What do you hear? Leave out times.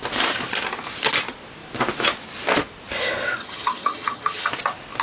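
Paper sticker sheets picked up and shuffled by hand.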